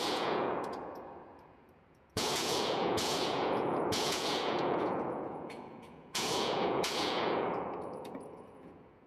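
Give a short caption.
GSG 1911 .22LR pistol firing semi-automatically on an indoor range, about two dozen shots in quick strings, each shot ringing out with a long echo.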